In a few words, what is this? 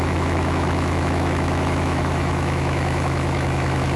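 car engine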